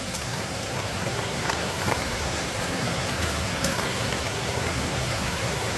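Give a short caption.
Steady rain falling, with a few scattered sharp ticks of single drops landing close by.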